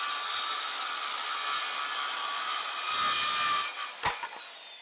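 Corded Craftsman circular saw crosscutting a wooden board, a loud steady cutting noise with a high whine running under it. About four seconds in the cut ends, there is a sharp knock, and the motor winds down with a falling whine that fades away.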